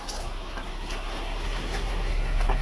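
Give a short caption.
A car engine running close by, its low rumble growing steadily louder as the car draws nearer.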